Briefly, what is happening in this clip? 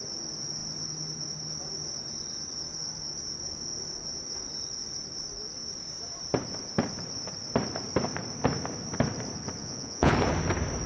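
Fireworks at a distance: a quick run of sharp cracks.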